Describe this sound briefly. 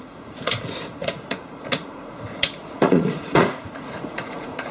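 Hand tools and metal parts clicking and clinking while an old electric water pump is taken apart by hand: irregular light clicks with a few louder knocks.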